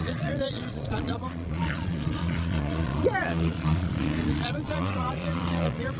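Motocross dirt bike engines running on the track, a steady drone, with voices over it.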